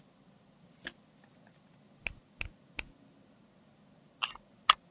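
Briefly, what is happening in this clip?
Scattered sharp clicks and taps of plastic makeup containers (a foundation bottle, a squeeze tube and a cushion compact) being handled and set down.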